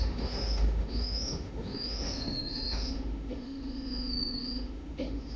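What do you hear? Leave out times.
Birds chirping.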